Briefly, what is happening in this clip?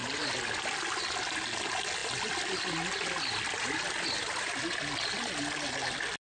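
Spring water pouring from a pipe into a rock basin and running along a stone channel: a steady trickling and splashing that grows a little louder.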